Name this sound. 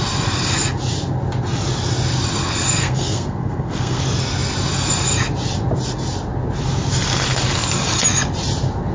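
marker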